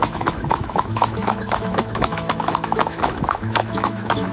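Horse hooves clip-clopping in a quick, even rhythm of about four to five strikes a second: a gaited horse moving at the marcha picada.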